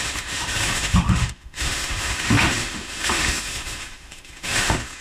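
Plastic grocery bags rustling and crinkling as shopping is pulled out and handled, with a few soft knocks of items against the counter.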